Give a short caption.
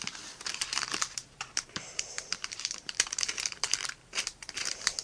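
A blind-bag packet being torn open and its wrapping crinkled by hand, in irregular bursts of crackly rustling with short pauses.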